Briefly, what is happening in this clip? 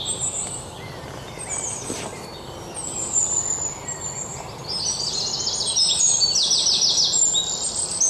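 Wild birds singing: scattered faint high chirps.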